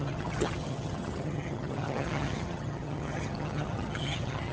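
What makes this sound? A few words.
boat engine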